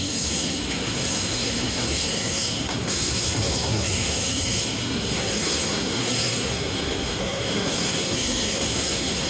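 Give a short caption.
CNC machining centre milling and drilling a forged steel truck front axle I-beam under flood coolant: continuous metal-cutting noise with faint high ringing tones and coolant spraying.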